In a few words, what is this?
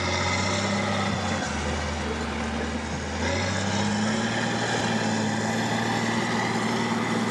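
truck engine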